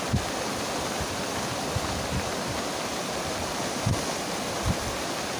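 River water rushing steadily through a gap in a stone-and-stake fish weir. A few soft low knocks sound over it, the clearest about three and a half seconds in.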